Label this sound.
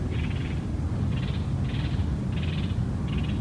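animal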